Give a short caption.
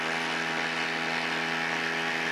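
Flex brushless impact driver hammering without a break as it drives a 10-inch lag screw into a wooden block under heavy load. The sound is a steady, even buzz.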